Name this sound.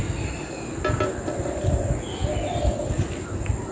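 nature ambience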